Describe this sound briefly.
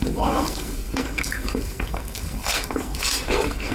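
Close-up chewing of fresh strawberries: wet, juicy bites and mouth clicks, a rapid run of short sharp crackles.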